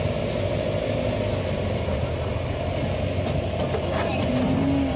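Steady low rumble of an idling truck engine, with a short clatter about four seconds in as a bull jumps down from the truck bed onto the lowered metal tailgate ramp.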